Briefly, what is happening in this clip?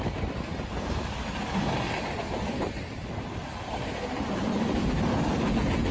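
Freight train cars rolling past close by.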